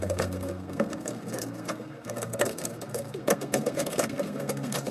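A screwdriver pushing a cloth into the metal heatsink bracket of an amplifier circuit board: quick, irregular scratching, scraping and light tapping as the metal is scrubbed clean.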